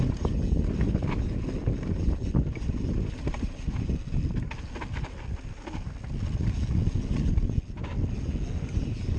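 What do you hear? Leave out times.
Mountain bike descending a dirt trail at speed: wind buffeting the microphone and tyres rolling over the dirt in a steady rumble, with frequent short knocks and rattles from the bike over bumps.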